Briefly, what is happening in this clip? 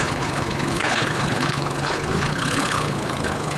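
A Fiat 500 small car approaches and pulls up.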